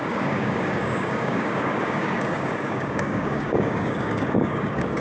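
Steady road and engine noise of a car driving slowly through town, heard from inside the cabin. Two brief louder sounds come a little past halfway.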